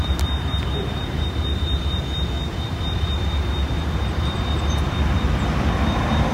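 Diesel locomotive running at low speed, a steady low engine rumble that slowly grows louder as it draws nearer. A thin, steady high-pitched whine runs above it.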